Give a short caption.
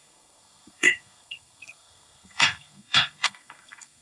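Kitchen clatter.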